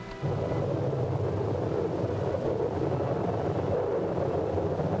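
Tornado roar on a film soundtrack: a loud, steady, rushing rumble of wind that starts suddenly about half a second in and carries on without a break.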